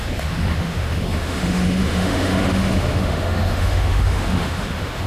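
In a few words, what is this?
ambience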